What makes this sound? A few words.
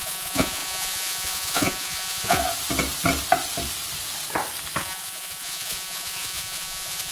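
frying pan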